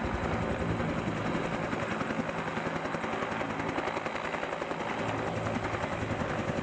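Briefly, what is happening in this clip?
UH-1J helicopter hovering: its two-blade main rotor beats steadily and rapidly over the steady run of its turbine engine.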